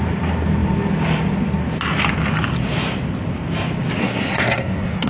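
Cockle shells clattering in a metal wok as they are moved about, with sharp clatters about two seconds in and a louder cluster near the end. A low steady hum runs underneath.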